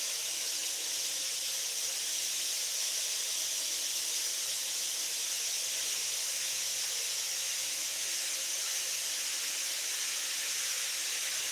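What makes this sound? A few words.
model train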